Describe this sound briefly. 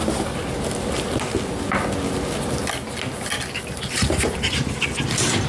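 Seven-week-old Coton de Tulear puppies at play: scattered light knocks and scuffles of paws and toys on a pad.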